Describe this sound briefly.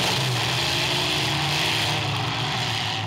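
Several V8 demolition-derby car engines revving hard, the pitch and loudness rising and falling in waves as the cars push against one another.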